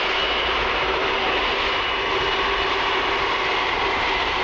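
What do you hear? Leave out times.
Twin Rolls-Royce Trent 772B-60 turbofans of an Airbus A330-300 running at low power while the jet taxis: a steady jet whine with a few held tones.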